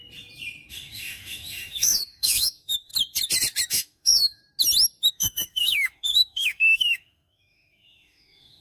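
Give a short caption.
Oriental magpie-robin (kacer) singing in four loud bursts of rapid, sharp whistled notes, with short quieter pauses between.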